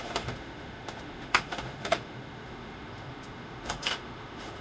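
Small hard tools clicking and clattering as Torx bits and a driver are picked out, about six scattered clicks, several in quick pairs. Under them runs a steady hum from a background fan.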